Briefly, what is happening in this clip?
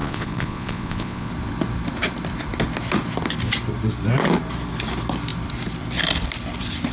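Hands and a knife working at a cardboard toy box to free what is packed inside.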